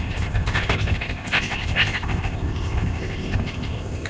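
Dog panting during rough play-fighting with a baby monkey, over a low steady rumble.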